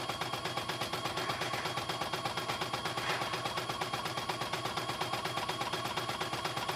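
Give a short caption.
CNY E900 portable computerized embroidery machine stitching a pattern: a rapid, even clatter of needle strokes.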